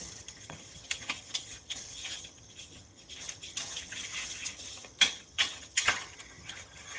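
Cat's paws scuffing and scratching on the bottom of a cardboard box as it bats at a coil spring toy, with a few sharp taps a little past halfway.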